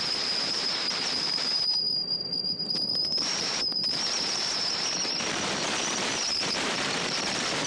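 Motorboat under way, with wind rushing over the microphone and a steady high-pitched whistle; the rush thins briefly about one and a half seconds in.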